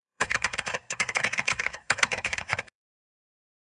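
Rapid computer-keyboard typing: fast runs of key clicks, with two brief pauses about one and two seconds in, stopping a little before three seconds.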